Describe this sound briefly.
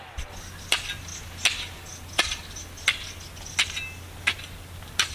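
Hand hoe chopping and scraping into dry, stony soil and weeds.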